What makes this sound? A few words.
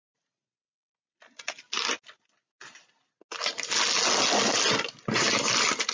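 plastic wrapper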